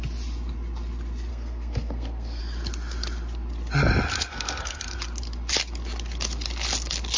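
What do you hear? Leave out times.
A Pokémon booster pack's foil wrapper being torn open.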